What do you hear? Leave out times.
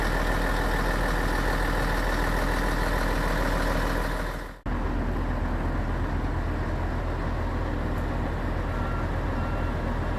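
The Komatsu PC750 excavator's SAA6D140E-3 six-cylinder diesel engine idling steadily.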